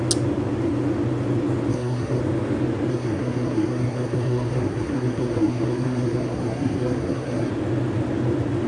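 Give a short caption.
Steady low mechanical hum of a kitchen machine.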